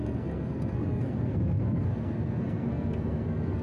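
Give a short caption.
Steady low rumble of a car driving at highway speed, heard from inside the cabin: tyre and engine noise with no change in pace.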